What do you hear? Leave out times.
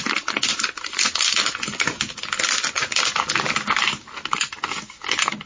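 Plastic potion packet crinkling and rustling in bursts as it is cut open with scissors and squeezed and shaken empty over a plastic toy bottle, with quiet pauses between the bursts.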